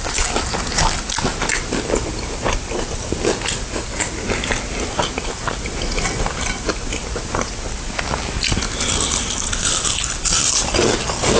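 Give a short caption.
Chewing and crunching of a burrito coated in crushed hot Cheetos: crisp crunches and wet mouth clicks.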